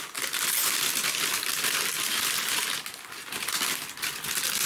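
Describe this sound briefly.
Brown and white packing paper crinkling and rustling as a wrapped plant is unwrapped by hand, with a couple of short pauses.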